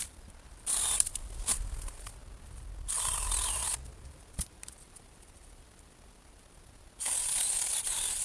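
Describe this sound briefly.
Hazel shoots being cut back by hand at the base of a coppice stool: irregular short bursts of rasping and rustling, with a few sharp snaps.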